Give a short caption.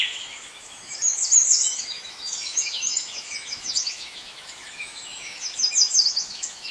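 Small songbirds chirping and trilling over and over, faint.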